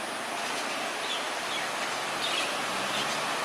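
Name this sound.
bird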